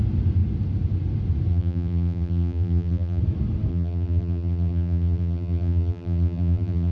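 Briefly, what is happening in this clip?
Steady rumble of a Boeing 777's engines and the rushing airflow heard inside the cabin during the climb after takeoff.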